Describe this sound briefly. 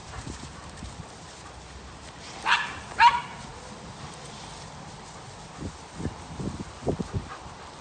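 Small dogs barking in short yaps.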